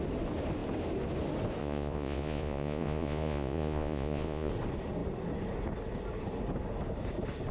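Diesel multiple unit (DMU) passenger train running along the line: a steady rumble of the carriage and its wheels on the rails, heard from an open window.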